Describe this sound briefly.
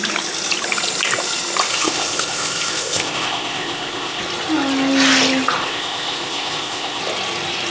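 Shower water spraying steadily from an ultrafine-bubble shower head, rinsing the shampoo off a wet puppy over a tiled floor.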